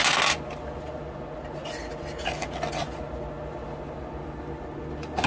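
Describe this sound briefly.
Scattered small plastic clicks and scrapes as the body shell of a Märklin/Trix TGV model power car is pried loose with plastic pry sticks and lifted off its chassis.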